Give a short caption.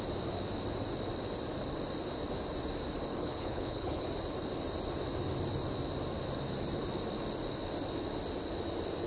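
Steady high-pitched chorus of late-summer insects, such as crickets, holding one bright high pitch with a fainter lower tone beneath it, over a faint low rumble.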